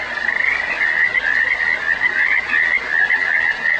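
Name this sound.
animal chorus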